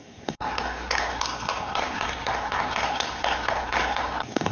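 One person clapping hands at a steady pace, about four claps a second, with a quicker cluster of claps near the end.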